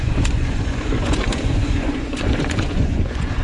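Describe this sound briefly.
Wind buffeting the microphone on a mountain bike rolling fast down a dirt singletrack, with the tyres on the dirt and many quick rattles and clicks from the bike over rough ground.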